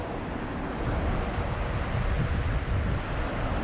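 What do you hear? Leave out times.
Sea surf washing onto the beach, with strong wind buffeting the microphone in a steady low rumble.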